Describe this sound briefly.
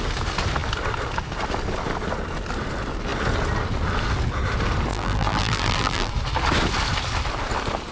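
Wind buffeting the microphone of a mountain bike's handlebar camera during a fast descent, a heavy low rumble, with knobby tyres rolling over loose dirt and gravel and scattered rattles from the bike.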